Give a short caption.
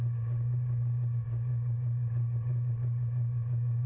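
1966 Ford Mustang's 347 stroker small-block V8 idling loudly and steadily, heard from inside the cabin.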